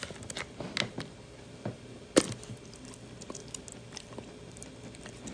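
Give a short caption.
Weimaraner chewing and biting on a plastic dental floss pick: faint, irregular crunches and clicks of teeth on plastic.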